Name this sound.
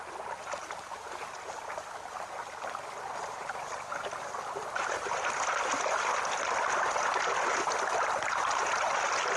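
water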